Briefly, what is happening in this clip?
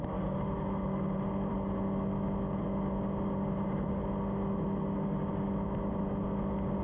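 Racing powerboat's engine running at high speed, a steady loud drone over the rush of water and wind.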